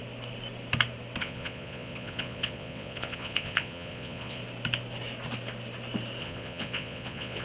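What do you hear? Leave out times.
Typing on a compact mini USB keyboard.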